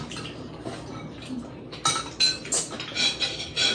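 Cutlery clinking against plates and dishes at a meal: soft scrapes and taps at first, then a quick run of about half a dozen sharp clinks in the second half.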